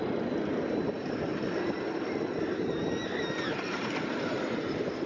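Steel roller coaster train (Chance Rides Hyper GT-X) running fast along its track, with a steady rumble and rattle of wheels on the steel rails as it passes overhead.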